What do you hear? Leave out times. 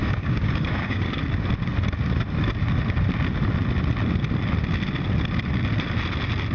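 Wind buffeting a helmet-mounted camera's microphone, a steady rushing noise.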